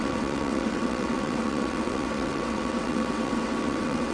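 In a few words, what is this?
room hum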